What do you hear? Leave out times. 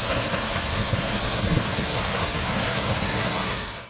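Waterfall pouring over rocks: a steady rush of falling water, with low wind rumble on the microphone.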